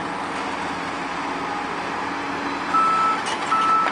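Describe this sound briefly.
Liebherr R950 demolition excavator's diesel engine and hydraulics running steadily while its demolition attachment breaks masonry, with brick and concrete rubble knocking and clattering down.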